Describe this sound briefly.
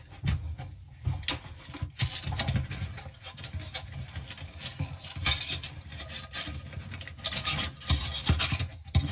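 Handling noise of fingers working a thin wire and a rubber seal around the plastic pump sump pot in a stainless-steel dishwasher tub: irregular small scrapes, rubs and taps.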